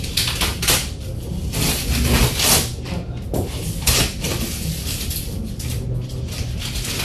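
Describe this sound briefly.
Masking tape being peeled off a freshly painted wall in a series of pulls, each a short burst of tearing noise, with quieter handling between.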